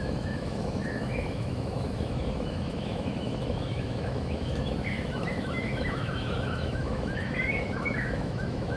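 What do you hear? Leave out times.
Birds chirping and singing in short repeated phrases over a steady background noise.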